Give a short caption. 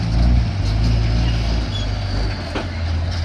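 Heavy truck engine rumbling low as the truck drives past towing a flatbed trailer.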